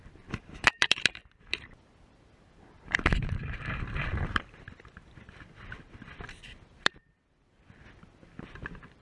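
Close handling noise of fishing tackle and clothing against a chest-mounted camera as a spinning rod is handled and cast. There is a quick run of sharp clicks about half a second in, then a loud rustling scrape lasting about a second and a half, then scattered ticks.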